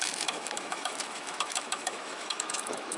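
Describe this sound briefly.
Scissor jack being cranked up by hand with its hook-and-tyre-iron winding lever.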